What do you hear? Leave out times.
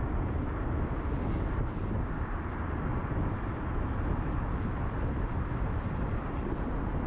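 Steady rush of wind and road noise from riding an electric scooter at speed, the wind buffeting the microphone and filling the low end.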